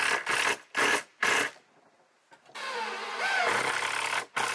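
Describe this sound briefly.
Makita 14.4V cordless impact driver driving screws into a wooden board, fixing a plastic funnel in place.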